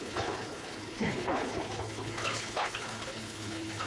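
Chicken sizzling on a kamado charcoal grill, with several short knocks and clatters of utensils at irregular moments.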